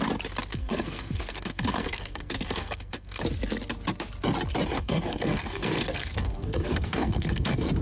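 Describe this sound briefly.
Plastic kitchen spatula scraping thick ice off a car windshield in rapid, irregular strokes, the ice cracking and breaking away in sheets.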